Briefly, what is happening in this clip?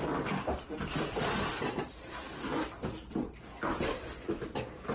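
Cardboard shipping box being torn open and handled, with irregular scraping and rustling of cardboard and packaging and a few sharp knocks.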